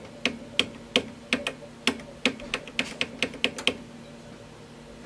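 Relays inside an Advantest R6581T 8.5-digit bench multimeter chattering: about twenty sharp clicks over four seconds, coming faster towards the end, then stopping. The meter is hunting between ranges while falsely showing overload, a fault the owner puts down to a flat internal battery.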